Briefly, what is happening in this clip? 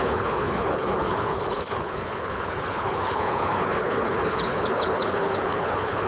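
A flock of long-tailed tits calling: short, very high, thin notes, single or in quick little series, scattered throughout.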